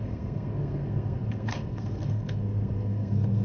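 Small clicks from handling a gift package: one sharp click about one and a half seconds in and a few fainter ones. Underneath runs a steady low hum.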